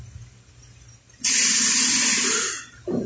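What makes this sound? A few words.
masking tape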